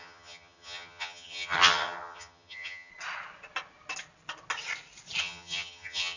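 Hand screwdriver tightening a screw into a wall plug in a tiled wall: irregular clicks, creaks and scrapes as the screw turns, the loudest about one and a half seconds in.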